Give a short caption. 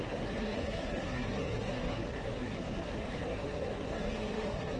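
Steady cockpit noise of a B-52 bomber in flight: engine drone and airflow rushing past the canopy while it holds position behind a refuelling tanker.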